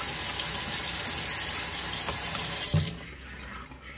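Kitchen faucet running into a stainless steel sink, a steady rush of water. It stops abruptly about three seconds in, just after a short low thump.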